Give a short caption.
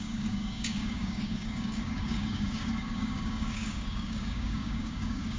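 Steady low rumble of the tandoor oven's burner running, with a few sharp clicks and knocks of bakery work scattered through it.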